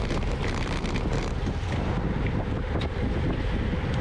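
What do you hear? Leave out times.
Steady, heavy wind rushing over the microphone of a camera riding on a road bike at race speed in a pack of cyclists.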